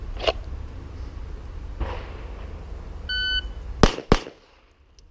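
A shot timer beeps once; just under a second later a stock Gen 3 Glock 17 fires two quick 9mm shots about a third of a second apart. The pair is finished 1.03 seconds from the beep.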